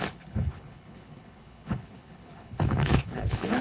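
A deck of oracle cards being shuffled by hand: a short burst of card noise at the start, a couple of light taps, then a longer spell of shuffling near the end.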